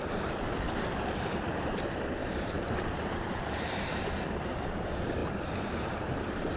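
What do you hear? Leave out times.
Rushing noise of creek water and wind on the microphone.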